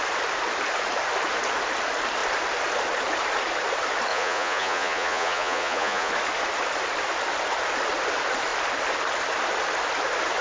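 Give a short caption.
Creek water flowing steadily, an even, unbroken rush and babble with no change in level.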